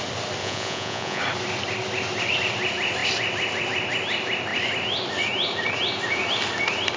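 A songbird singing: a fast trill of repeated short notes for about three seconds, then about four slower, sweeping notes. Steady low background noise runs underneath.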